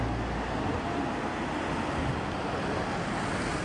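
City road traffic, with a car engine humming low and steady until about half a second in, then a rush of traffic noise as a bus passes close near the end.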